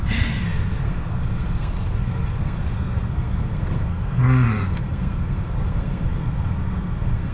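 A man chewing a mouthful of bagel breakfast sandwich with his mouth closed, giving a short "mmm" hum about halfway through, over a steady low rumble inside a truck cab.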